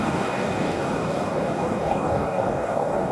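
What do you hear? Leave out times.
Tram running on the rails.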